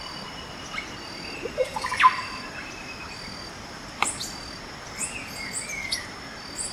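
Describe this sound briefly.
Birds chirping and singing in a chorus of short high notes and long, slowly falling whistles, over a steady high pulsing drone.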